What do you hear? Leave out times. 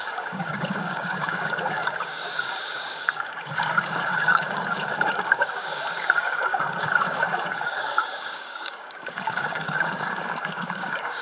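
Scuba diver breathing through a regulator, heard underwater.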